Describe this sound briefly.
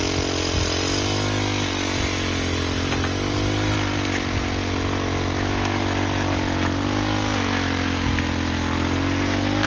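Brush cutter's small engine running under load, driving a mixing wheel through a cement and gravel mix on the ground.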